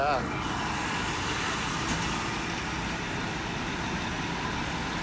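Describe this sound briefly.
Fire trucks' diesel engines running steadily with a constant low hum as their pumps feed the aerial ladder's water stream.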